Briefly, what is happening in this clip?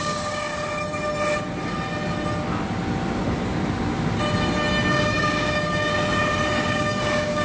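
CNC router spindle running and cutting a melamine sheet: a steady whine of several tones over the cutting noise.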